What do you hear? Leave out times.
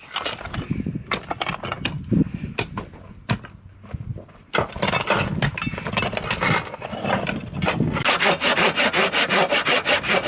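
Long-handled shovels scrape and scoop into stony soil, one stroke after another at an uneven pace.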